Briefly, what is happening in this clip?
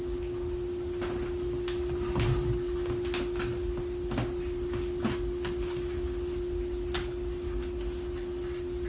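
A steady single mid-pitched tone hums throughout.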